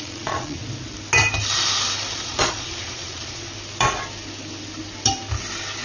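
Fried gulab jamun being dropped one at a time from a steel ladle into a pot of sugar syrup: four sharp clicks of ladle and pot a little over a second apart, with a short hiss after the first.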